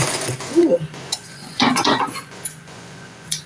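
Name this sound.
sewing machine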